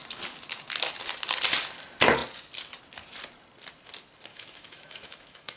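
Foil and plastic packets of diamond painting drills crinkling and rustling as they are handled, in irregular crackly bursts, loudest about two seconds in, then quieter scattered crackles.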